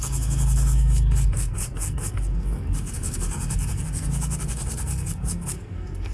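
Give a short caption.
Rapid scratchy scrubbing strokes of cleaning a freshly soldered charging-port joint area on a phone circuit board, over a low steady hum.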